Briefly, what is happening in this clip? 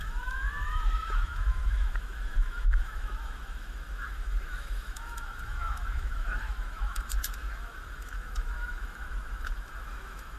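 Zipline trolley's pulleys running along a steel cable: a steady whine whose pitch wavers up and down, with a few clicks and wind rumble on the microphone.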